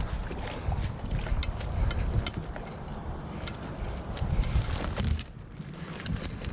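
Wind noise rumbling on the microphone, with dry reeds and tall grass brushing and crackling against a person pushing through a reed bed on foot. The wind eases briefly about two-thirds of the way through.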